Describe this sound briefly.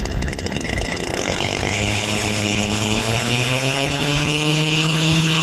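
Motor and rotor of a crop-spraying remote-controlled helicopter drone running.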